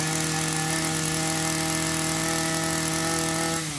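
Maruyama brush cutter's small engine running steadily at high revs, then throttle released near the end, its pitch falling quickly toward idle.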